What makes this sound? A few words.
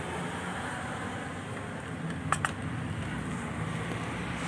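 vehicle engine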